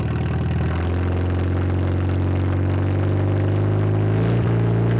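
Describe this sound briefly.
The 1962 Farmall 140's four-cylinder gasoline engine runs cold on extra choke, through a straight exhaust pipe. Engine speed is unsteady.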